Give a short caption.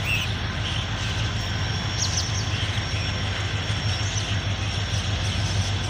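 Diesel locomotive engine running at low throttle as it moves slowly, a steady low hum, with a few short bird chirps.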